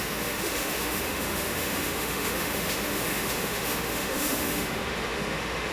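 Water running from a tap as hands are washed under it, a steady rushing that stops about four and a half seconds in, leaving a low steady hum.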